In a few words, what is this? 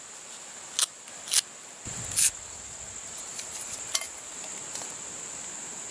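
insects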